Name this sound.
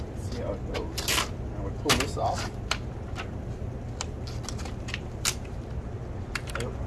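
decal film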